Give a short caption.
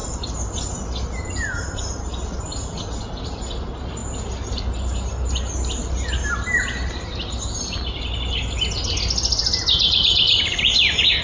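Wild birds calling.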